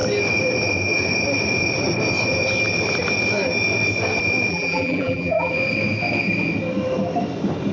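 Train rumbling along the track, heard from inside the carriage, with a steady high-pitched squeal from the wheels that dies away about six and a half seconds in.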